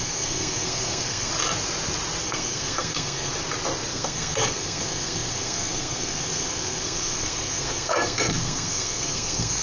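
Onions frying crisp and golden brown in hot oil in a metal kadhai, a steady soft sizzle, while a perforated metal skimmer clinks and scrapes against the pan a few times, loudest about eight seconds in.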